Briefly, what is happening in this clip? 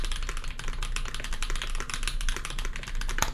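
Mechanical keyboard typing: an Alpine65 65% board with lubed Creamsicle linear switches on an FR4 plate, no sound dampening, and GMK keycaps, clacking in fast continuous typing.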